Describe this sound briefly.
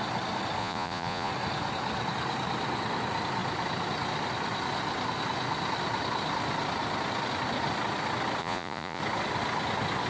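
Large diesel coach engines idling, a steady unbroken running noise with faint steady whines above it.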